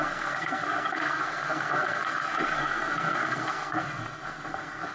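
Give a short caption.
Steady rush and splash of water along the hull of a 470 racing dinghy sailing fast, with wind on the microphone. A few sharp knocks or slaps cut through, two of them louder.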